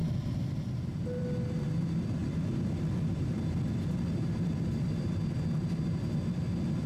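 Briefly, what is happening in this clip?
Boeing 777-200ER cabin noise in the climb: its two General Electric GE90 engines at climb thrust and the rush of air along the fuselage make a loud, steady, deep roar.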